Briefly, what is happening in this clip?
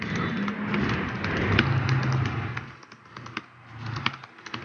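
Fingers typing on a laptop keyboard: a fast, uneven run of light key clicks.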